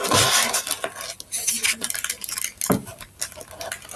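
Handling noise from a hardcover picture book held up close to the microphone: a brief paper rustle at the start, then scattered sharp clicks and taps as fingers shift their grip on the cover and pages.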